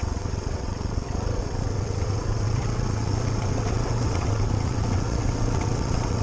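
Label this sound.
motorcycle engine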